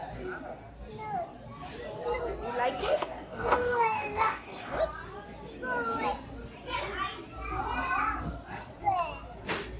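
A toddler babbling and vocalizing, with an adult voice and café chatter around him.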